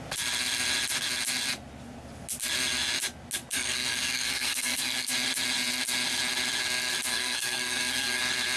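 Relay-buzzer ignition coil driver running, its high-voltage sparks snapping across a brass spark gap in a fast, steady crackling buzz. It starts about a third of a second in, cuts out briefly twice in the first few seconds, then runs on without a break.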